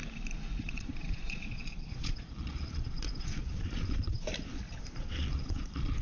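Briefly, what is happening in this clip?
Wind rumbling on the microphone with the handling noise of a spinning rod, scattered light clicks, and a thin steady high whine over it.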